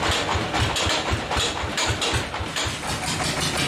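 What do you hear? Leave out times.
Band sawmill running.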